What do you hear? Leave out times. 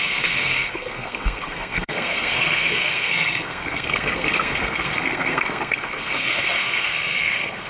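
Scuba regulator exhaust heard underwater.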